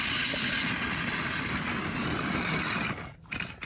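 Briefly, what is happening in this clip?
Plarail Emily toy locomotive running on plastic track: a steady whirr of its small battery motor and gearbox with the rattle of wheels on the track.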